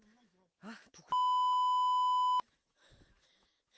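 A loud, steady single-pitch bleep, about a second and a quarter long, starts about one and a half seconds in and cuts off sharply. It is the kind of edited-in censor bleep laid over speech. Brief quiet voices come before it.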